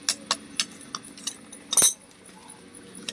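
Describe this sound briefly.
Hammer striking a cold chisel that cuts a steel bike sprocket on an anvil.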